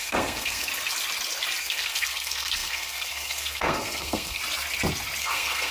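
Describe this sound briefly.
A large knife chopping civet meat on a wooden chopping board.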